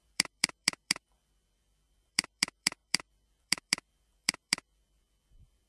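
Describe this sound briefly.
Computer mouse clicking: about seventeen sharp clicks in quick runs of two to five, as parts of a circuit schematic are selected and deleted.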